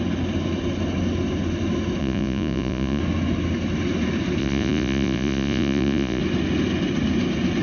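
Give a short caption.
Diesel engine of a Kubota combine harvester running steadily at a constant speed, a continuous loud mechanical drone.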